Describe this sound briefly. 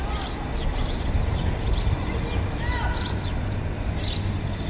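A bird chirping over and over.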